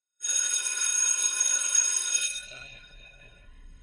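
Electric school bell ringing, starting suddenly about half a second in and stopping about two seconds later, its tones dying away over the next second.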